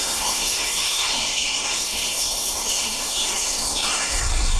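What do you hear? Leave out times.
Many birds chirping and calling over one another.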